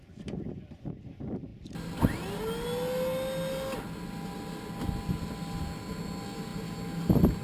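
Inside a CT-114 Tutor jet's cockpit before engine start, a whine rises quickly and levels off, holds for about two seconds, then cuts off. A steady hum and a couple of dull thumps follow. Before that, for about two seconds, there is outdoor wind rumble and knocking.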